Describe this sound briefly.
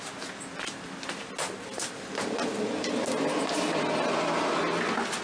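Handling noise from a steel C-clamp being tightened on a wooden furring strip.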